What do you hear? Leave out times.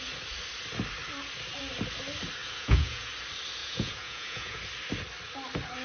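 Beef strips frying in a pan with a steady sizzle. A few knocks, most likely a utensil stirring against the pan, come through.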